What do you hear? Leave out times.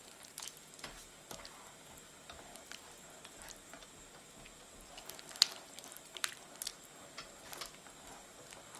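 Sweet and sour sauce of tomato passata and pineapple juice bubbling in a metal pan, with a steady patter of small bubble pops and a few light clinks.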